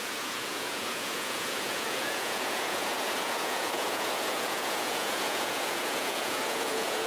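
Rushing water of a rocky mountain stream with small waterfalls, a steady roar that grows slightly louder.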